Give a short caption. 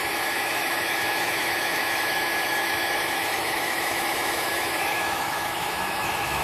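Handheld hair dryer running steadily on hot, a rush of air with a steady whine, heating a vinyl decal on an e-bike's plastic body panel to soften its adhesive.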